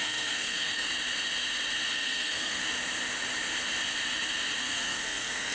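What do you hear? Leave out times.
Quick 861DW hot air rework station blowing a steady hiss of air while reflowing a chip onto the logic board.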